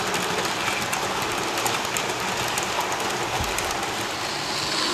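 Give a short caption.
Model trains running on track.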